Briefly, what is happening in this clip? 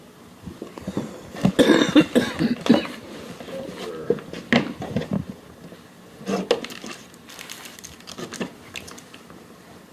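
Handling noise from unpacking a kit out of a moulded plastic carrying case.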